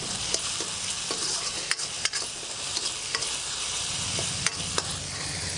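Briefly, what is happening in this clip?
Metal spatula stirring and scraping in a metal kadhai as ground coriander and whole spices fry in oil on high heat: a steady sizzle with frequent clicks of the spatula against the pan.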